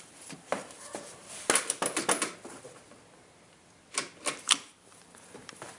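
Scattered sharp clicks and knocks of handling, in a cluster about one and a half seconds in and another about three and a half seconds in; the engine is not yet running.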